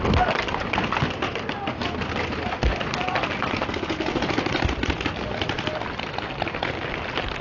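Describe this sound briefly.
Paintball markers firing in rapid volleys of sharp pops, some close and some across the field.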